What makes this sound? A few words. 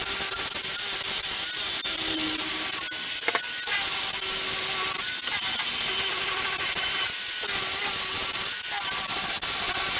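metalworking tool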